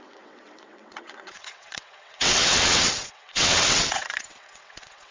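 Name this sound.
electric drill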